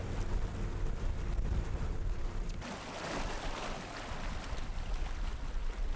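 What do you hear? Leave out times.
Water rushing and churning around a small inflatable dinghy under way, with wind rumbling on the microphone.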